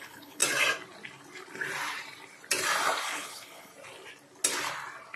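Flat metal spatula scraping and turning chopped tomatoes in a kadhai over medium-high heat, in about four sharp strokes. Each stroke fades as the mixture sizzles.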